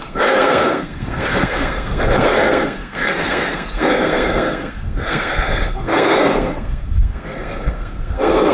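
A person breathing hard, loud breaths in and out about every one to two seconds, from exertion while climbing uphill in thin high-altitude air.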